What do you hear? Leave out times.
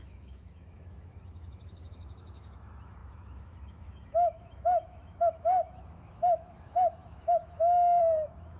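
Barred owl hoot imitated on a turkey hunter's owl call, a locator call meant to make a roosted gobbler answer.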